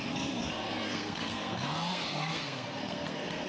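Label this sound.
chainsaw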